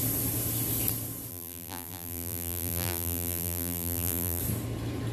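Steady background hiss over a low hum, with a few faint clicks about a second apart; the high hiss drops away near the end.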